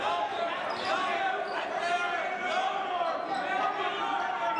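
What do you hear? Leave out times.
A basketball being dribbled on a hardwood gym floor, amid steady crowd voices echoing in a large gym.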